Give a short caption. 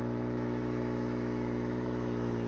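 New Holland 3630 tractor's diesel engine running steadily under load as it pulls a disc harrow through tilled soil.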